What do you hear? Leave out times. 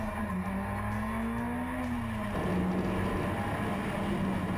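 Racing car engine revving up and down through mountain-road corners, picked up by a hood-mounted camera.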